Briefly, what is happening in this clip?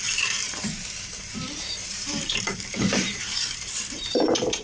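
Seed grain poured from a plastic jar into a wooden feeding trough, a steady rustling hiss.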